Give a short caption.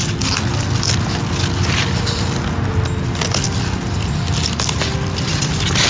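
Small scissors snipping the stalks of purple bok choy: three sharp snips spread through, with lighter crackling of leaves and stems being handled, over a steady low rumble.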